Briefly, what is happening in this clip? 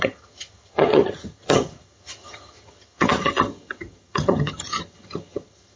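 Handling noise at the saw: wooden pieces and tools being set down, picked up and slid, heard as a string of separate knocks, clacks and rubs.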